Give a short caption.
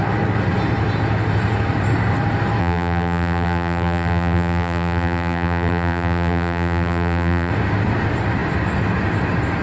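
Steady low rumble and hiss of a moving vehicle, heard from inside it.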